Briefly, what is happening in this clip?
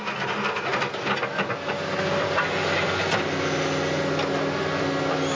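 Caterpillar 321 hydraulic excavator's diesel engine running steadily under working load, its note shifting a little as the hydraulics move the boom, with scattered scrapes and knocks as the bucket drags through soil and stones.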